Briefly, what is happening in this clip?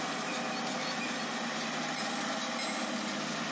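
A motor vehicle's engine running steadily.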